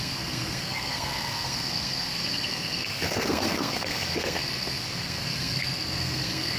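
Steady high insect buzzing in the background, broken about three seconds in by a short flurry of rustling noise and a single brief one a second later.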